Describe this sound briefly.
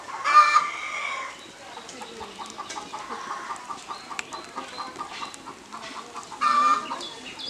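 Chickens clucking.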